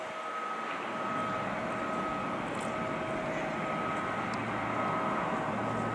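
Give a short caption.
Saab 340B twin turboprop climbing out just after lift-off, its General Electric CT7 engines and propellers at takeoff power.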